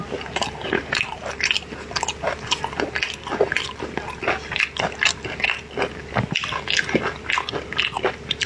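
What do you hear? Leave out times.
Close-up mouth sounds of biting and chewing a crisp-coated mango ice-cream bar: many small sharp clicks and crunches.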